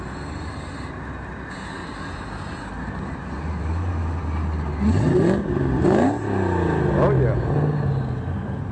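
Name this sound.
car engine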